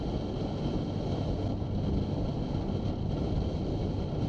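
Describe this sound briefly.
Steady wind rushing over the microphone of a camera on a moving road bicycle, mixed with tyre noise on tarmac: a loud, even rumble.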